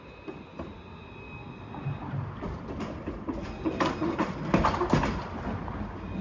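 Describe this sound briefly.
A Melbourne A-class tram rolling away over rail joints and points.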